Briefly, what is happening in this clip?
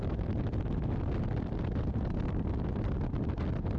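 Nitro Z19 bass boat running across the lake: a steady, loud rush of wind buffeting the microphone over the outboard motor and the hull on the water.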